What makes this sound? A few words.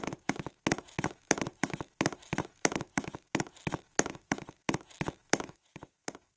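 tapping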